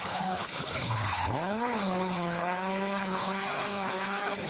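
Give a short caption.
Rally car engine revving hard through a slalom.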